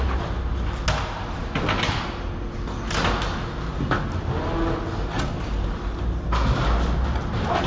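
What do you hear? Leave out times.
Hand disassembly of a cut-open LCD screen on a metal workbench: repeated clatter, knocks and scraping of the screen's sheet-metal and plastic parts, over a steady low hum.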